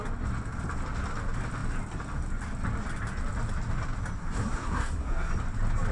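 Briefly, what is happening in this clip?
Inside a MAN NL263 city bus on the move: the diesel engine's steady low drone with road rumble, and a few light knocks from the bodywork.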